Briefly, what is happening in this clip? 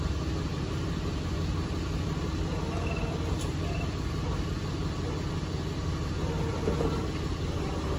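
Steady low rumble of an idling vehicle engine under street noise.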